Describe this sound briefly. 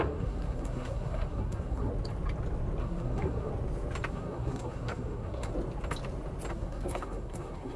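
Car running, heard from inside the cabin: a steady low engine and road rumble that slowly gets quieter as the car slows down. Scattered light clicks and ticks are heard over the rumble.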